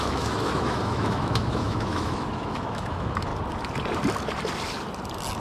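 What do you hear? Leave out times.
Rushing river water with wind buffeting the microphone, a steady loud noise throughout, with scattered small clicks.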